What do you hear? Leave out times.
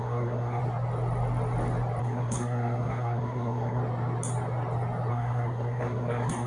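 Dog nail clippers snipping through a puppy's claws.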